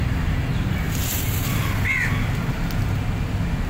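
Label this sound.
kitten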